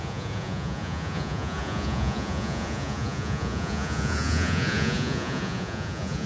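Street traffic with a motor vehicle passing close by: a low engine rumble swells to its loudest about four and a half seconds in, then fades.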